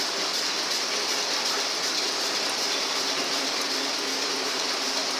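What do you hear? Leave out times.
High-speed W&D envelope making machine running in production: a loud, steady, rapid mechanical clatter from its moving mechanism.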